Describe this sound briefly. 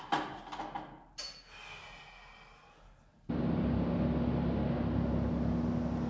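A few sharp metal clanks and knocks, one with a short ringing, from parts being handled on a tube-frame race buggy.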